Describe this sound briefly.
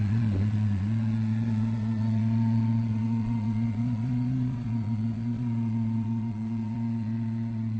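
Vehicle engine running steadily under way.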